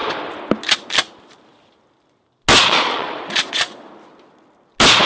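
Pump-action 12-gauge shotgun firing 00 buckshot: three blasts about two and a half seconds apart, the first right at the start. After each blast comes a double clack as the pump is racked to chamber the next shell.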